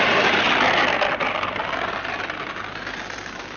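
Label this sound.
hiss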